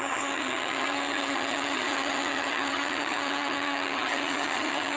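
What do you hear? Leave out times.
Tractor-drawn forage harvester, driven by an LS Plus 90 tractor, chopping standing corn for silage and blowing it out its spout: a steady, dense whirring with a constant hum, the tractor engines under load beneath it. It grows gradually louder as the machines come closer.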